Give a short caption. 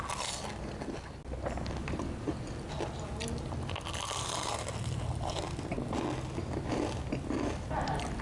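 Close-miked biting and chewing of crispy deep-fried tofu (tahu garing): a steady run of crackling crunches from the brittle batter crust.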